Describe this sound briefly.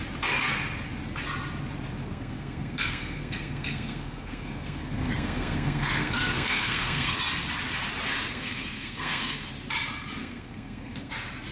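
Metal mould trays clanking and clinking as they are set down and handled on a steel workbench, over a steady low machine hum.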